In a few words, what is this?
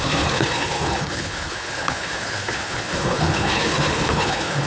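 RC car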